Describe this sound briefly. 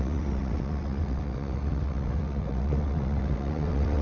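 Peterbilt 379's diesel engine pulling the truck down the road, heard from inside the cab.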